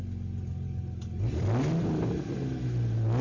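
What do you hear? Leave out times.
Straight-piped 3.8-litre V6 of a 2002 Ford Mustang revving.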